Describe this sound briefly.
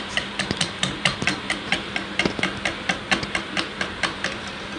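Wire hand whisk beating eggs and sugar in a bowl.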